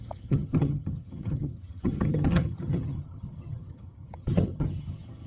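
A wooden interior door being handled and pushed open: a series of knocks and clunks, with footsteps and rustling between them.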